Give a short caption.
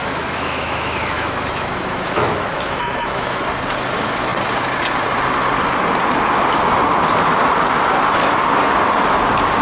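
Road traffic on a town street: a steady wash of vehicles.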